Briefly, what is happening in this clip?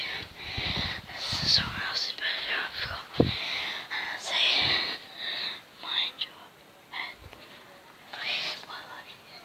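A boy whispering close to a phone's microphone in short breathy phrases.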